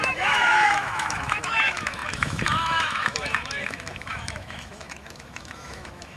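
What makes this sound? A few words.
baseball bat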